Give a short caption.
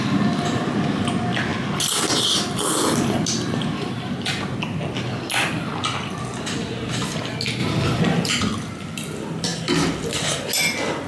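Noodle soup being eaten from ceramic bowls: repeated wet slurps of thukpa noodles and broth, with forks and spoons clinking and scraping against the bowls.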